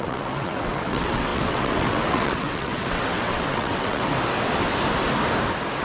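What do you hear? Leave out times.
Ocean surf washing around the feet in shallow water, a steady rush of breaking and receding waves.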